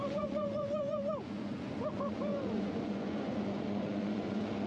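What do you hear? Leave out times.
Jet ski engine running steadily while a high, wavering voice hoots over it in three undulating phrases.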